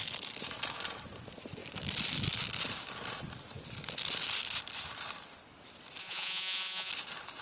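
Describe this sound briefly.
Dry, unroasted vermicelli snapping and crackling as hands break a bundle into short pieces, the bits falling onto a stainless steel plate.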